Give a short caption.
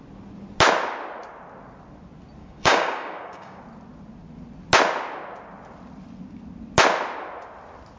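SIG Sauer Mosquito .22 LR semi-automatic pistol firing CCI Mini-Mag rounds in slow aimed fire.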